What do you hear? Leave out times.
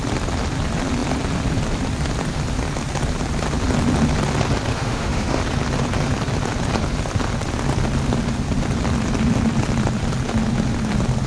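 Heavy rain drumming steadily on an umbrella, dense with individual drop hits.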